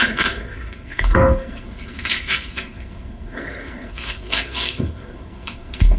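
A knife cutting a red bell pepper by hand: a few faint, short cutting and tearing sounds with quiet gaps between them.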